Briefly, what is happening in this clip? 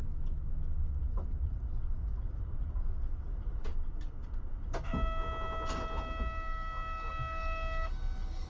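Steady low rumble of a coach's engine and tyres on the road, heard from inside the bus.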